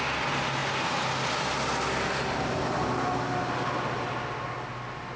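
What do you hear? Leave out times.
A motor vehicle passing by.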